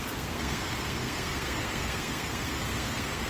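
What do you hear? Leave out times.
Carbon-arc electrode melting lead on an industrial battery's terminal post, run off the battery's own cells at about 6 volts: a steady hiss with a few faint crackles.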